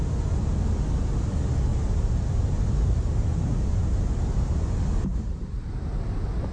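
Steady rush of weir water mixed with wind buffeting the microphone. The hiss drops abruptly about five seconds in.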